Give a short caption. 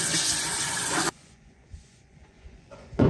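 Kitchen tap running steadily into the sink as a plastic coffee-machine water tank is rinsed.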